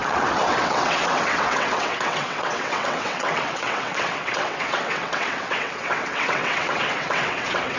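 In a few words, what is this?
applause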